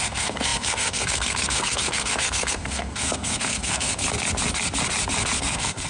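Hand sanding block with 800-grit paper rubbed in quick back-and-forth strokes over the plastic intake manifold's port flange, smoothing down heat-melted plastic that stood proud of the sealing surface. The strokes stop shortly before the end.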